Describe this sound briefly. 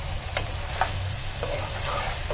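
Chicken curry sizzling in a nonstick wok as it is stirred with a steel spoon.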